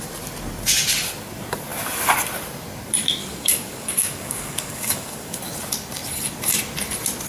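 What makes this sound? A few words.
fuel injector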